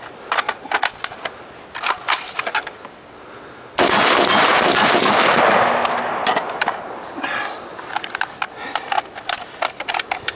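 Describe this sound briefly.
AR-15 rifle fired in strings of rapid shots.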